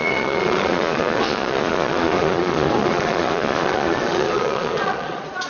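Indistinct voices murmuring over a steady rumbling background noise, fading out near the end.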